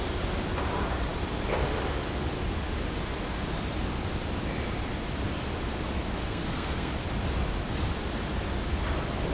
St Mary's Parade, Lancaster, UK - Lancaster Priory
Meditation at Lancaster Priory. Recorded on a Tascam DR-40 with the on-board coincident pair of microphones. The gain is cranked right up, the Priory being very quiet with just movements of a member of the clergy preparing for the next service, the 9 o'clock bells and a visiting family towards the end of the recording.